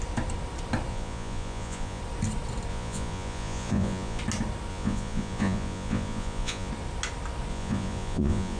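Small irregular clicks and light knocks of a hand tool working the corner screws of a metal FEP film frame as they are snugged down, with a few sharper knocks, the loudest about halfway through and again near the end.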